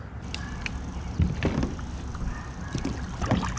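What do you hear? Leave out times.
Fishing-boat sounds: a quick run of clicks and a few scattered knocks, a short rushing burst.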